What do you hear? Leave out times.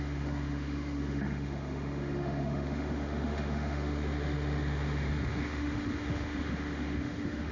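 Hitachi ZX-30 mini excavator's diesel engine running steadily while the boom and bucket are worked.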